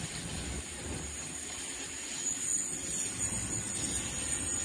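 Studio tour tram rolling along: a steady low rumble of the moving vehicle, heard from on board.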